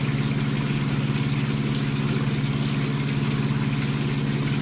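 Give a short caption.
Dirty liquid pouring and splashing from the inlet nozzles into the tank of a CMAFU-2 self-advancing paper filter, over a steady low machine hum.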